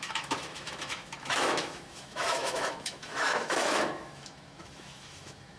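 Maytag dryer's steel drum pulled forward out of the cabinet: a few light knocks, then loud scraping rubs against the cabinet about one and a half seconds in and again around three and a half seconds in.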